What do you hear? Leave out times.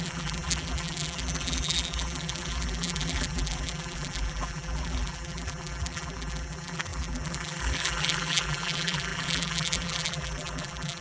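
Avro Lancaster bomber's four Rolls-Royce Merlin V12 engines running as it taxis, a deep steady drone with propeller beat.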